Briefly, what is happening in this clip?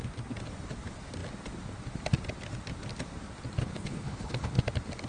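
Computer keyboard keystrokes as someone types, in short irregular bursts of clicks over a steady background hiss.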